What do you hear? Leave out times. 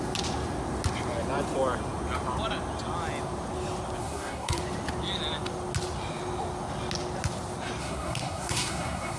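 Volleyball being played on sand: sharp slaps of the ball off players' hands and arms, one at a time and scattered unevenly as rallies go on, over a steady outdoor background hiss.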